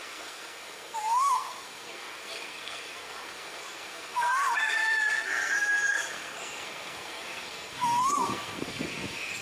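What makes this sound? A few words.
koel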